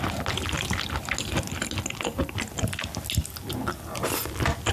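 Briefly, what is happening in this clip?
Close-miked chewing of raw large-eyed herring (밴댕이회) sashimi: rapid, dense mouth clicks.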